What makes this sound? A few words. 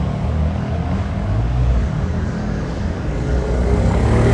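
vehicle engine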